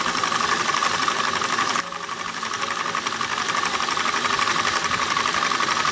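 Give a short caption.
Small DC motor and belt-driven pulley running steadily with a whine.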